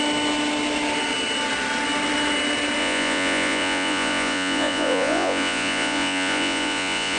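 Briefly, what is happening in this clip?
Eureka Quick Up cordless stick vacuum running over carpet: a steady motor whine that holds level throughout.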